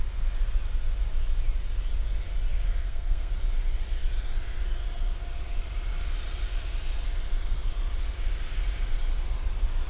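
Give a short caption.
Boeing 787-9 airliner's jet engines running at low power as it rolls along the runway: a steady deep rumble with a faint whine that comes and goes.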